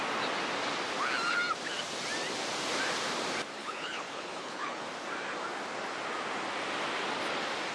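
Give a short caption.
Ocean surf breaking and washing up a sandy beach, a steady loud rush, with wind buffeting the microphone.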